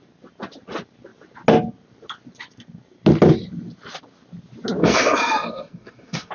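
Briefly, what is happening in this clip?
Handling noise near the microphone.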